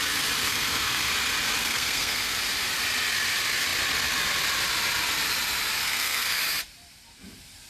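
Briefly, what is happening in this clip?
Two steam locomotives, LMS Royal Scot class 46100 Royal Scot and BR Standard Class 7 70000 Britannia, starting a train away.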